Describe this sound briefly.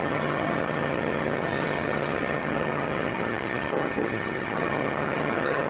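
Krups XP9000 super-automatic espresso machine working through a brew cycle for a 6-ounce coffee.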